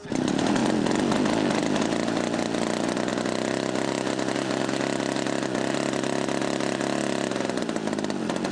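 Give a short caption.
Engine of a large radio-controlled aerobatic model airplane, just started with an electric starter, running loudly and steadily on the ground.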